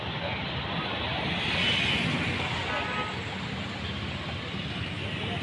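Steady outdoor street noise: road traffic running by, with voices mixed in.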